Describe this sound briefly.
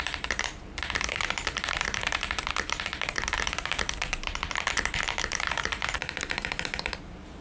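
Mechanical keyboard typing: a Rexus Daxa M71 in a gasket-mounted acrylic-plate build with stock Aflion Shadow switches, modded stabilisers, Tai-Hao keycaps, a tape mod and case and plate foam. Fast runs of keystrokes are broken by short pauses.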